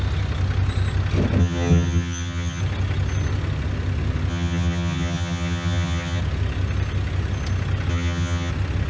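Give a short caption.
Pickup truck engine running at low speed while backing a livestock trailer.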